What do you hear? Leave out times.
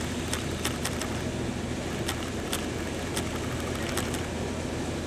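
Preserved passenger train hauled by a Class 09 diesel shunter, heard from an open carriage window: a steady low diesel drone with scattered light clicks from the wheels running over the track.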